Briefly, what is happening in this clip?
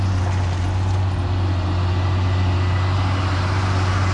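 Ride noise from a moving road vehicle.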